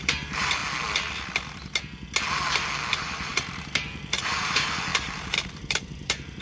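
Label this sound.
power tool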